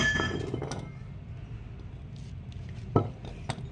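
A sharp metallic clink with a bright ringing that dies away over about a second, then two light metal clicks near the end: hand tools and small steel parts handled on the concrete floor while a steering rack is reassembled.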